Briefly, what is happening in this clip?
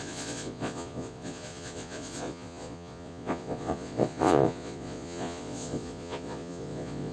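Small scraping and rubbing sounds of fingers and a pry stick working on a laptop motherboard.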